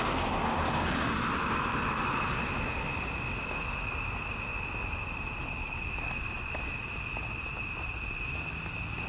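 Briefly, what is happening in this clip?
Crickets trilling steadily at several high pitches in a night insect chorus.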